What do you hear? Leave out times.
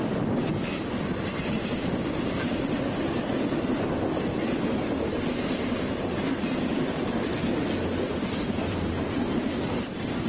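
Union Pacific double-stack container train rolling past: a steady rumble of steel wheels on rail with a continuous clatter of wheel clicks.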